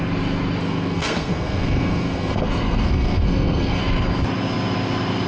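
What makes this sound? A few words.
howitzer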